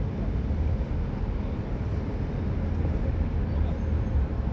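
City street traffic: a steady low rumble of buses and cars passing on the road beside a busy pavement.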